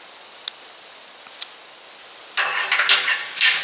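A metal knife blade scraping debris from the open valve port on top of a propane tank: a couple of light clicks, then a rough scrape lasting about a second, with a sharp peak near the end. A steady high insect tone runs underneath.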